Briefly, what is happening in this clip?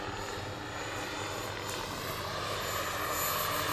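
Jakadofsky Pro X turbine and rotor of a giant radio-controlled SA-315B Lama scale helicopter in flight: a steady high turbine whine over rotor noise, with a sweeping, phasing quality as it moves.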